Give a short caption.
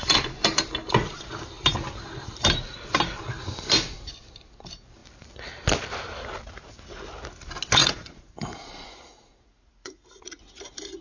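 Thin sheet metal being worked by hand between magnetic V-shaped brake dies in a bench vise: a run of sharp metallic clicks and clinks as the strip is pressed over the die edge.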